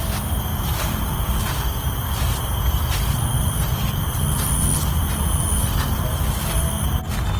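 Footsteps through grass, about two a second, over a steady high-pitched insect drone with short repeated chirps and a low rumble underneath. The sound changes abruptly near the end.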